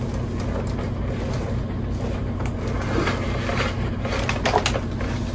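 Cables and wires rustling and scraping as they are fed and pulled through an overhead panel, with scattered small knocks and ticks, over a steady low hum.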